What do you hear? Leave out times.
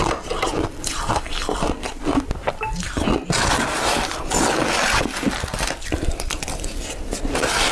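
Person crunching and chewing big mouthfuls of frozen purple block ice coated in milk powder: dense, rapid, irregular crunches.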